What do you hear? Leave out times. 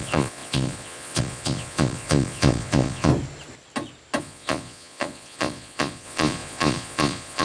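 Hammer blows on the wooden roof frame of a plank chicken coop as a tarpaulin roof is fixed down.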